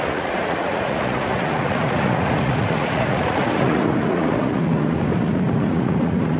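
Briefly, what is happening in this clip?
Heavy rain pouring steadily, with thunder rumbling low.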